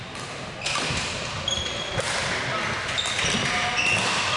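Badminton play on a wooden sports-hall floor: short high squeaks of court shoes, footfalls, and sharp taps of rackets hitting the shuttlecock, echoing in the large hall.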